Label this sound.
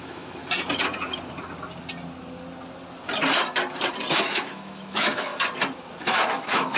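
excavator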